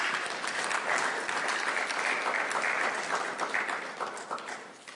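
Congregation applauding, a dense patter of clapping that dies away near the end.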